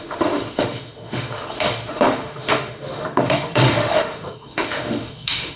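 Slotted spatula stirring green peas into a thick tomato masala in a non-stick kadai, scraping and knocking against the pan about twice a second, over a faint steady low hum.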